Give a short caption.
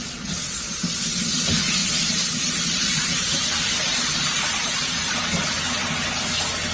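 Kitchen faucet running into a sink while dishes are washed by hand, with a few small knocks.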